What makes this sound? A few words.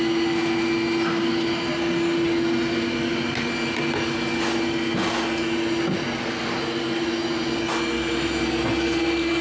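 window cleaning robot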